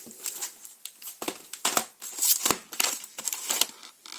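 Plastic VHS clamshell case being handled and opened, with a string of irregular clicks, taps and rubbing as the videotape is slid out of it.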